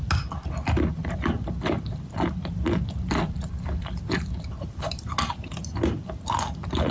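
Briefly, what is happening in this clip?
Close-miked biting and chewing of wet chalk mixed with clay paste.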